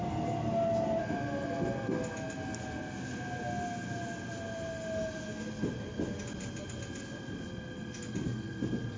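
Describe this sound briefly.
E129 series electric multiple unit heard from on board, slowing down.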